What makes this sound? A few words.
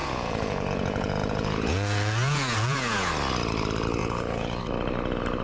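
chainsaw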